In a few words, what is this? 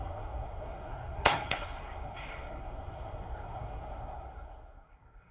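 air rifle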